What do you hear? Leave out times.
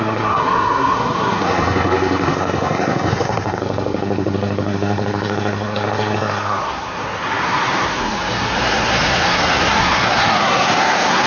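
Scania 164L 580's 16-litre V8 diesel pulling hard through the gears as the truck accelerates past: the engine note climbs in each gear and drops at three gear changes.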